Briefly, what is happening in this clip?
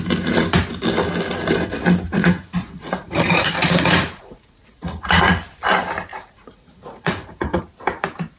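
Small-scale metal handwork on a pocket-watch case hinge against a wooden bench.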